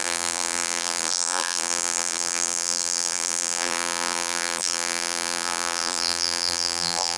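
A short, loud slurp of cold somen noodles about a second in, over a faint outdoor background of high, rapid chirping. Near the end, short falling chirps repeat about three times a second.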